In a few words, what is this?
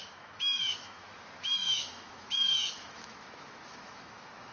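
animal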